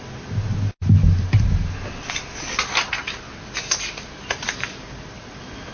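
Paper scraps being handled and tucked into a collaged paper envelope on a craft desk: a few soft low thumps, then a scattering of light clicks and rustles.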